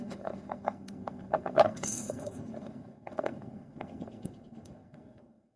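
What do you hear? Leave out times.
A fiberglass fairing shell being flexed and peeled away from its mold by hand: irregular clicks, snaps and crackles as the laminate separates.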